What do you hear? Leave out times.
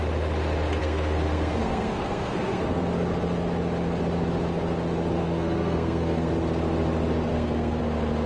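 Diesel engine of a 1984 Peterbilt cabover semi tractor running steadily as it pulls an empty flatbed trailer on the road.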